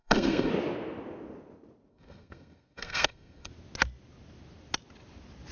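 A single rifle shot from a scoped bolt-action rifle fired from prone, its report dying away over about a second and a half. A few short, sharp clicks follow.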